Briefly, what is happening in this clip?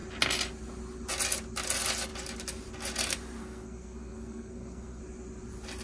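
Loose plastic Lego pieces clicking and clattering as they are handled, in three bunches of quick clicks with pauses between, over a steady low hum.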